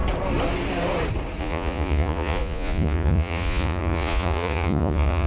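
Mountain bike rolling fast over city pavement: tyre rumble and wind buffeting the microphone, with street traffic around it.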